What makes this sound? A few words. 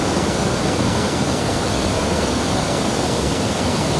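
waterfall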